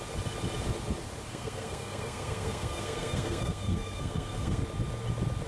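Wind buffeting the microphone with an uneven low rumble, over a thin steady high tone.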